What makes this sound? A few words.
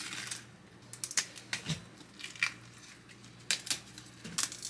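vacuum cleaner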